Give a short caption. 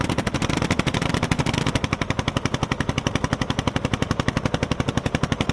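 Landini 'Testa Calda' tractor's single-cylinder hot-bulb two-stroke engine running, its exhaust beating in a rapid, even stream of sharp pulses: the 'tam-tam' these tractors are known for.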